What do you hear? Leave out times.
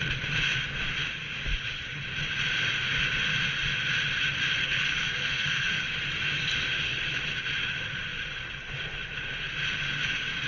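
A bike ridden downhill over snow: a steady rush of riding noise and wind on the microphone.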